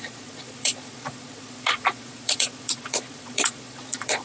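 Computer keyboard clicks: a dozen or so short, light keystrokes at an irregular pace, over a faint steady low hum.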